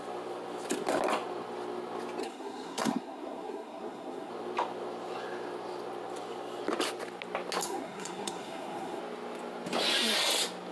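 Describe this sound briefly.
Kitchen tap running into a sink, with pots and cutlery clinking and ringing.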